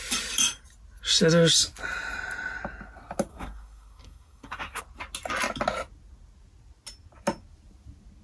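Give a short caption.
Metal fly-tying tools, a bobbin holder and a pair of scissors, clinking and knocking as they are set into the holes of a wooden tying station. The sound is a scatter of separate light clicks and taps.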